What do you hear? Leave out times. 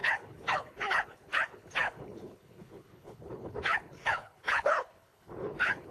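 Pembroke Welsh Corgi barking at sheep it is herding.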